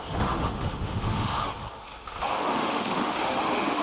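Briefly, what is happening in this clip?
Skis carving and scraping over packed, groomed snow on a fast downhill run.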